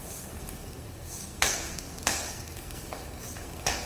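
Chalk writing on a chalkboard: three sharp taps as the chalk strikes the board, about one and a half seconds in, again just under a second later and just before the end, with fainter scratchy strokes between them.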